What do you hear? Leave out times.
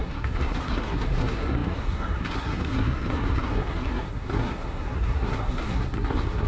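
Wind buffeting the microphone and tyres rolling over a dirt trail during a mountain-bike descent: a steady rush with a heavy low rumble that swells and dips with the riding.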